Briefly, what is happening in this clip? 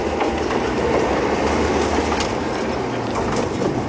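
Open safari vehicle driving slowly off-road through bush: a low, steady engine hum under frequent cracks and scrapes of branches and grass against the vehicle.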